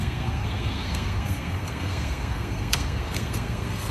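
Steady low outdoor rumble, with a few light clicks near the end as a disc and the cart's fabric pouch are handled.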